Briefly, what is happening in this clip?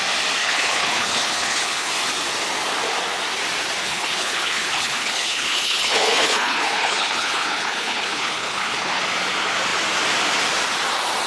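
Road traffic on a wet, snowy street: a steady hiss of car tyres on the slushy road.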